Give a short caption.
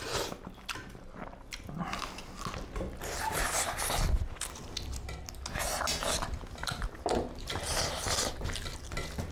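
Two people eating rice and spicy duck curry with their hands: chewing and biting, with small crunches and fingers working the food on metal plates.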